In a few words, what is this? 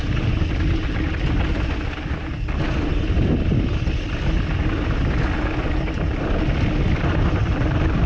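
wind noise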